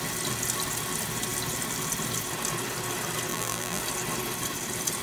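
Toilet tank refilling through a new Fluidmaster universal fill valve: a steady rush of water into the tank, with the refill tube streaming into the overflow pipe.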